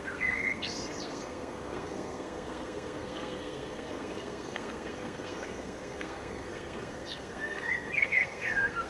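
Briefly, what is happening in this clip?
Small birds chirping.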